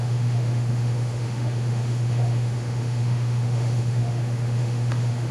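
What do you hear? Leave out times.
A steady low hum over a faint hiss of water splashing in a bird bath fountain, with a couple of faint clicks.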